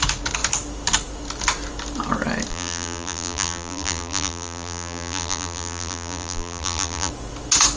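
Computer keyboard being typed on in bursts: a quick run of keystrokes at the start, scattered keys through the middle and a louder cluster near the end, over a steady low hum.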